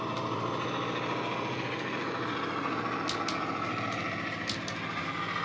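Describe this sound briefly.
Model Class 68 diesel locomotive's DCC sound decoder playing a Class 68 engine sound through a bass-heavy EM2 speaker, the engine note rising and falling, with the model's wheels and wagons running on the track.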